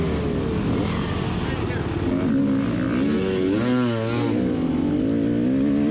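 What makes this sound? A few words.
dirt bike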